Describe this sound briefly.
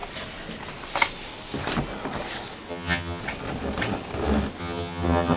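Scattered knocks, clicks and scraping as a black metal stovepipe is handled and pushed up through a tight rubber roof seal, with short rubbing sounds of the pipe against the rubber.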